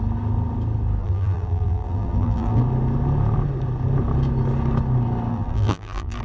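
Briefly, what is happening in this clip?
Off-road vehicle's engine running steadily at low speed as it crawls over a rocky trail.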